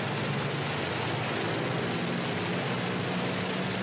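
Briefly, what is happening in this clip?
Northrop P-61 Black Widow's two Pratt & Whitney R-2800 radial engines running at low power as the aircraft taxis: a steady low drone under a constant hiss.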